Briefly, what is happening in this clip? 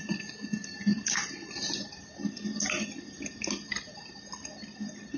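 A person chewing a mouthful of chocolate cake close to the microphone, with irregular wet mouth clicks and smacks.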